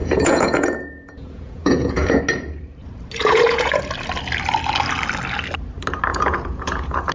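Ice cubes clattering into a glass jar, twice. Tea is then poured over the ice for a couple of seconds, followed by a run of light clinks of ice against the glass.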